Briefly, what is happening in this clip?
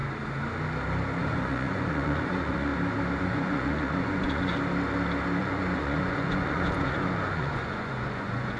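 Jet boat engine running at speed under a constant rush of water and wind.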